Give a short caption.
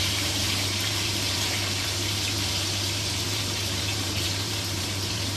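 Pork chops sizzling in hot oil in a frying pan.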